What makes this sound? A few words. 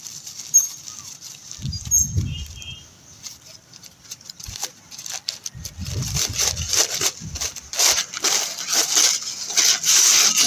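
newspaper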